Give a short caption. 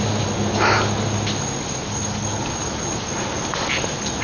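Steady high-pitched drone of insects calling.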